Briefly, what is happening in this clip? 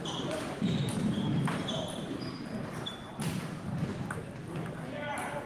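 Busy table tennis hall: ping-pong balls clicking on tables and bats from the surrounding matches, scattered brief high squeaks, and a murmur of voices echoing in the large gym.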